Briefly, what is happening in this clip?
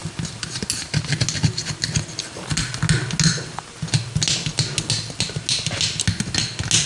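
A thin stick stirring and scraping inside a small stone bowl: a faint, irregular run of quick scratches and clicks against the stone, with brief lulls now and then.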